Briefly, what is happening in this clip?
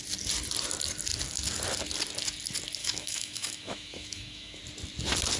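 Hedgehog nosing and feeding at broccoli pieces in a plastic tub on newspaper: faint, quick little clicks and crunches.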